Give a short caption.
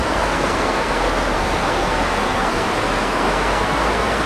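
Steady rush of a flowing river: an even noise with a heavy low rumble that does not change.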